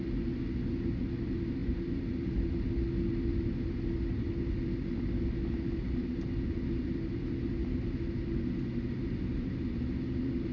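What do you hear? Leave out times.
Steady cabin noise aboard a Boeing 787-8 airliner.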